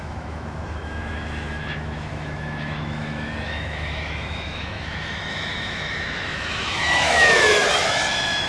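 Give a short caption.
Electric ducted fan of an RC jet (Yellow Aircraft Stingray EDF conversion) whining in flight.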